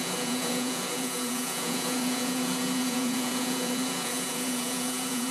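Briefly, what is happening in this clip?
Waldown tool post grinder on a running lathe, internal grinding the ER40 bore of a collet chuck with coolant: a steady motor whine with a constant hum and a high hiss.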